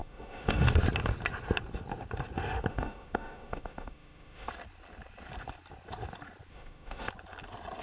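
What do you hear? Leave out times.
Wind noise on a hand-held action camera's microphone as a tandem paraglider lands. It is broken by scraping and rustling as the harness, lines and camera drag through tall weeds.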